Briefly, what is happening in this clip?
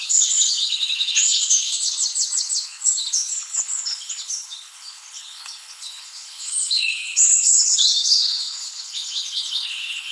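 Birdsong.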